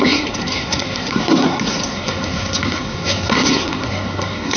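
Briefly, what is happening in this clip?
Tennis rally on a hard court.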